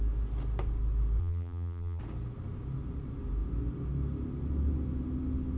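A steady low rumble, with a single sharp click just under half a second in and a few faint ticks shortly after.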